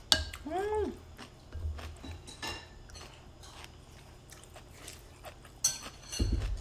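A wooden spoon and chopsticks clicking against a ceramic soup bowl, with a short rising-and-falling "mm" hum about half a second in. Eating sounds close to the mouth come near the end.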